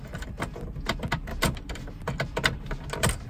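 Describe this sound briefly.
Plastic dash trim around a BMW E90 3 Series CCC navigation unit clicking and creaking as it is pulled loose by hand from its side retaining clips.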